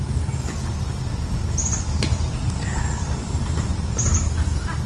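Outdoor ambience with wind rumbling low and steady on the microphone. A short, high chirp repeats about every two and a half seconds, with a few faint bird-like calls and a click or two between.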